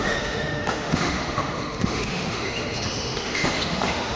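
Badminton rally: rackets smashing and driving the shuttlecock back and forth in sharp hits about once a second, echoing in a large sports hall.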